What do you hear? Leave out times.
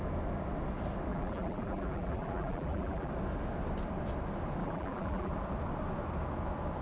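Steady, low cabin noise of a jet airliner in flight: an even drone of engines and airflow.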